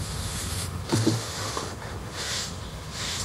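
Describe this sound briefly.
Sidewalk chalk rubbed across a concrete walkway.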